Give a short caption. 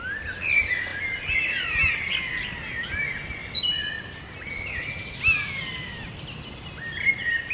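Woodland birdsong: several songbirds singing and calling over one another, clear whistles and chirps sliding up and down in pitch, over a faint low background rumble.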